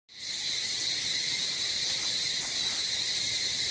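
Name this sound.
insects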